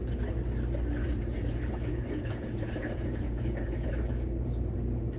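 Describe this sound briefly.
Water trickling from a tap into a plastic bottle at a kitchen sink, as water is slowly added to build a neem oil emulsion, over a steady low hum.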